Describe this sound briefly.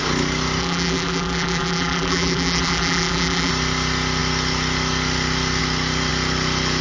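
Gas-engine pressure washer running steadily, its small engine holding one even tone.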